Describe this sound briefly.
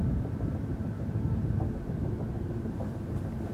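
Wind buffeting the microphone: a steady low rumble.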